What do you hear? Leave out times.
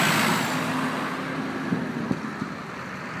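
Diesel engines of large farm tractors and a school bus driving past one after another, the sound swelling as each vehicle passes.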